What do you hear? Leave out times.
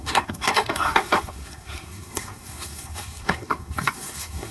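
Scattered metallic clicks, taps and knocks of bolts and a bolt-on engine accessory being fitted by hand into a crowded engine bay.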